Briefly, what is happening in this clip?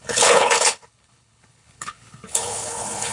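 Water trickling from a battery-powered toy sink faucet over a steady hum from its small pump, with frequent light clacks of plastic toy dishes being rinsed and set into a plastic dish rack.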